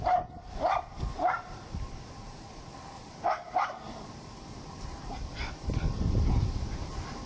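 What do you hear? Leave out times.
Miniature schnauzer puppy barking.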